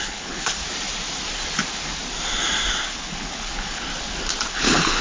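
A hiker breathing, with a soft breath about halfway through and heavier breathing near the end, and a few faint clicks.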